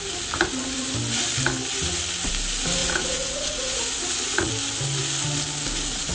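Boiled chana dal being stirred and tossed with a silicone spatula in a frying pan, sizzling steadily in hot ghee and spices, with a few faint clicks.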